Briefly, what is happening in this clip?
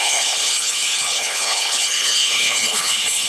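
Electric angle grinder with an abrasive disc grinding a steel knife blade: a steady high grinding noise that dips briefly a few times.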